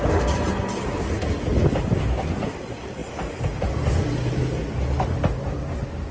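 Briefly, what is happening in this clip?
Enoden (Enoshima Electric Railway) electric train passing close by, its wheels clacking over the rail joints with many sharp clicks.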